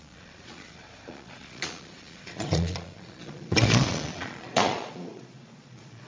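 An interior door being opened by its lever handle. There is a small click about one and a half seconds in, then three louder knocks and bumps of the latch and door over the next two seconds.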